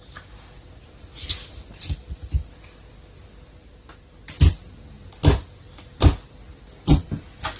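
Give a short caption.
Glossy slime being stretched out between two hands, making sticky crackles and sharp pops.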